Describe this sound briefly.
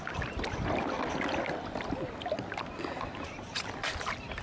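Water sloshing and small splashes around a person standing in a flooded reservoir, mixed with irregular sharp clicks and rustles.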